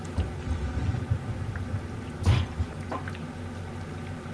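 Wakasagi (pond smelt) tempura deep-frying in a pan of oil, a steady bubbling sizzle with small scattered crackles. The sizzle is already dying down, the cue that the pieces are nearly done. One louder sharp crackle or knock comes about halfway through.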